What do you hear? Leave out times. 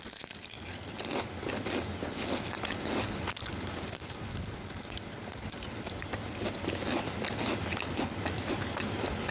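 Jicama chips bitten and chewed close to the microphone, ASMR-style: a dense, irregular run of crisp crunches.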